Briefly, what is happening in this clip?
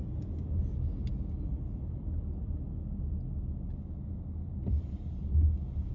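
Car interior road noise while driving: a steady low rumble of engine and tyres.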